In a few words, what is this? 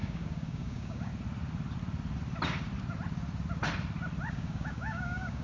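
animal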